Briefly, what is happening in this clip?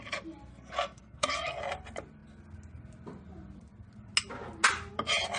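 A metal spoon scraping thick jam from a non-stick pan and knocking it off into a small bowl: a series of short scrapes.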